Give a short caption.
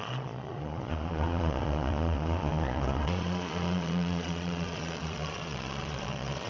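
Antique farm tractor engine running hard under load, pulling a weight-transfer sled down a dirt pulling track.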